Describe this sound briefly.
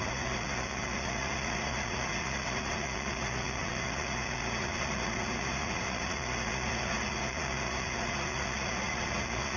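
Cessna 172's piston engine and propeller running steadily in level flight, heard from a camera mounted on the wing strut.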